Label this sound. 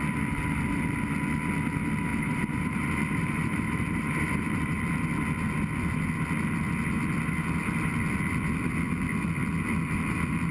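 tricopter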